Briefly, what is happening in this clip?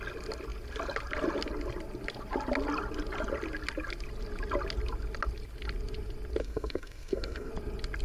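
Underwater sound picked up through an action camera's waterproof housing: muffled water movement with scattered clicks and crackles.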